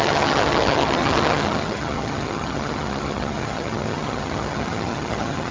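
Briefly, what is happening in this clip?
Steady rushing of flowing stream water.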